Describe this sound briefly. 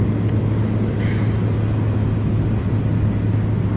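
A wooden stick striking the shell of a cooked mud crab to crack it open.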